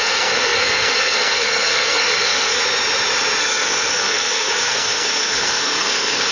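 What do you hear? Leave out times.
Gulfstream II's two Rolls-Royce Spey turbofan engines running at taxi power: a loud, steady jet roar and whine, with several high tones drifting slowly in pitch.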